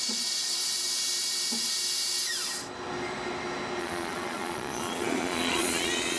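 Star SA16R CNC Swiss lathe spindle whining at a steady high speed, then winding down with a falling pitch about two and a half seconds in. Near the end a spindle spins up with a rising whine and holds at speed: the sub spindle matching the main spindle's speed before it picks off the part.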